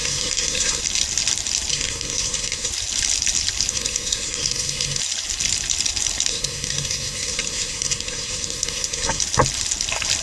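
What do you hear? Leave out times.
Underwater ambience picked up by a camera in its waterproof housing: a steady crackling hiss.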